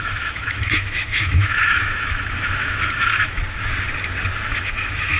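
Hiss and scrape of sliding downhill over snow, with wind rumbling on the microphone and a single thump about one and a half seconds in.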